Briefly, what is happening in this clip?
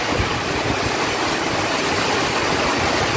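Heavy rain pouring down on parked cars and paving: a loud, steady hiss of dense rainfall.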